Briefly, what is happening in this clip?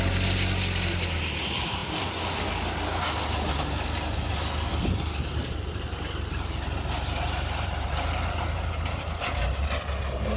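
John Deere 2250 tractor's diesel engine working steadily while it drives a Polish rotary mower through alfalfa. The sound is loud.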